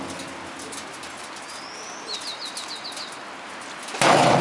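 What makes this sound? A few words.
sledgehammer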